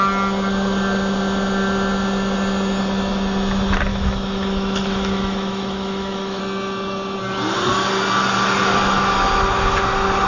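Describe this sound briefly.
A 500 W spindle on a 3018 desktop CNC router whining at a steady pitch while its cutter mills a slot in wood.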